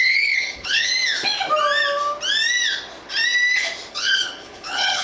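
Two babies squealing: a run of about ten short, high-pitched calls, each rising and then falling in pitch, sometimes two voices overlapping.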